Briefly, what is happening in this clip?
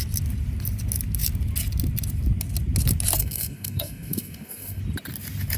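A metal oyster pick scraping and clicking against oyster shells on a rock as oysters are pried off, with sharp, irregular clicks throughout. A steady low rumble runs underneath and is louder than the clicks.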